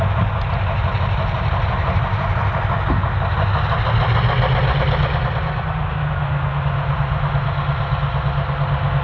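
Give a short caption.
Diesel-electric locomotives hauling a train, a steady deep engine rumble with rail noise.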